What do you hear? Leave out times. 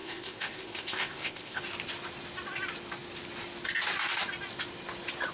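Short animal calls in the background, heard several times.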